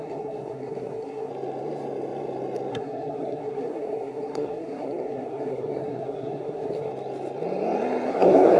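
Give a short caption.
Radio-controlled pickup truck pulling a weighted pulling sled over gravel.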